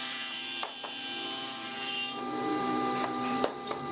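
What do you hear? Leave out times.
Woodworking sounds.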